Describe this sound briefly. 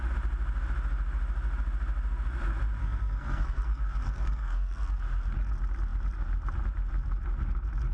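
Light aircraft engine and propeller running steadily at cruise, heard from a wing-mounted camera with heavy wind rush.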